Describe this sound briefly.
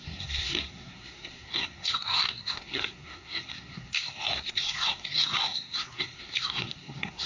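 Fine, powdery shaved ice being bitten and chewed.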